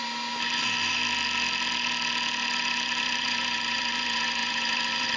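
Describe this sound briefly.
Hitachi DK522C-10 hard drive spinning with a steady whine while its heads seek back and forth in continuous chatter.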